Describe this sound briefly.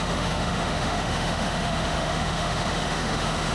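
Heavy diesel engine of earthmoving machinery running steadily with a low drone.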